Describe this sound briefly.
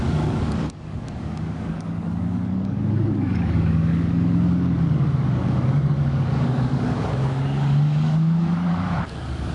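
Car engines accelerating past one after another in street traffic, pitch climbing and dropping as they rev and change gear, with abrupt breaks between short clips.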